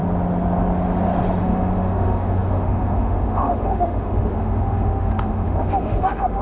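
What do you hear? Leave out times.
BMW M Roadster's straight-six engine running at a steady cruise, with road and wind noise coming into the open cabin.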